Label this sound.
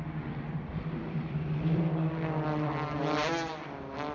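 airplane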